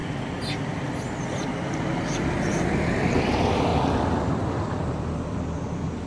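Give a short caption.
A motor vehicle passing.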